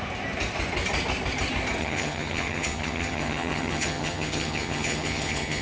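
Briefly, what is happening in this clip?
Diesel farm tractor engine running as it drives slowly past, with its empty steel trailer rattling and knocking over the road.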